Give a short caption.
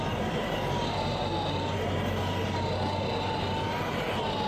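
Small electric motor of a powered dog brush running with a steady whine over a low hum.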